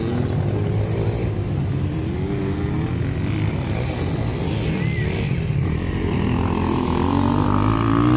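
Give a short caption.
Motocross dirt bike engines running and revving on the track, with people's voices talking and calling over them throughout.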